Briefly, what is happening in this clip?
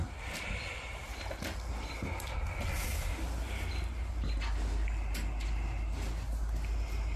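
A towel rubbing the wet coat of a newborn foal lying in straw, a steady rustling to dry and stimulate it after birth.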